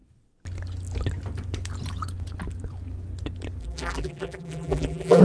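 Close-miked ASMR clicking and crackling, irregular and sharp, over a steady low hum. About four and a half seconds in, a woman gives a loud, short vocal cry that falls in pitch.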